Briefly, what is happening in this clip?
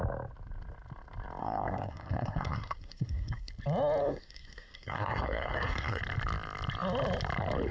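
Muffled underwater sound from a camera in a waterproof housing during a dive: low rumbling water noise with scattered clicks and a few wavering pitched sounds.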